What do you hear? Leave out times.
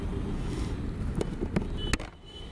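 Motorcycle moving slowly through city traffic: a steady low rumble of engine and road noise.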